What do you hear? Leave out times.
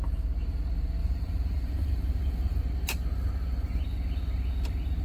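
Chevrolet Avalanche engine idling steadily, heard from inside the cab.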